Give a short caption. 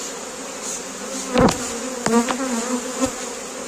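Honeybees humming steadily from an open hive full of bees, the even buzz of a calm, strong colony being worked without smoke.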